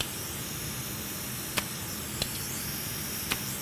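Vacuum desoldering gun running with a steady hiss, sucking solder out of a graphics card's connector through-holes, with a few faint clicks.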